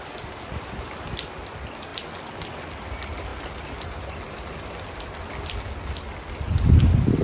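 Heavy rain falling steadily on a wet wooden deck and garden furniture: a constant hiss with many sharp drop ticks. A louder low rumble swells about six and a half seconds in.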